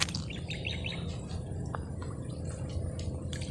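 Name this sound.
bird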